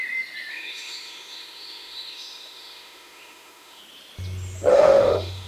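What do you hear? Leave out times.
Bare-throated tiger-heron's deep roaring call.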